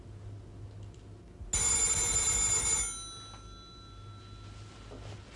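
A telephone bell rings once, starting suddenly about one and a half seconds in and lasting just over a second, then its tones die away.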